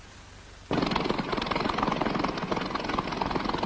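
Propeller aircraft engines running steadily, cutting in abruptly about a second in over the faint hiss of an old film soundtrack.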